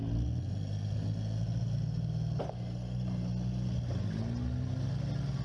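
Demolition-derby minivan's engine running loud inside the stripped cabin, its revs dropping and climbing again about three and a half seconds in, with a short knock near the middle.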